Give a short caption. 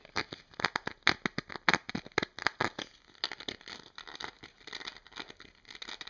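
Fingers and fingernails rapidly scratching and tapping on a luchador-style wrestling mask.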